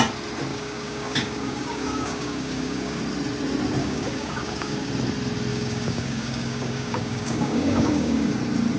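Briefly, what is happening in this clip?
Metal lathe running with a steady hum.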